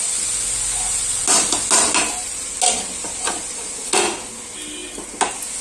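Steel spatula stirring and scraping bottle gourd and chana dal frying in a steel kadai, with sharp metal-on-metal clacks over a light steady sizzle. The loudest clack, about three and a half seconds in, is a steel lid being set down on the kadai.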